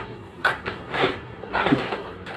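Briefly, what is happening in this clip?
Cardboard box and plastic bubble-wrap packaging rustling and crinkling as a computer keyboard and mouse are handled and lifted out, with several sharp knocks of the plastic keyboard against the box.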